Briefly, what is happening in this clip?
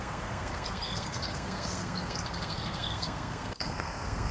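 Outdoor waterside ambience: a steady low rumble.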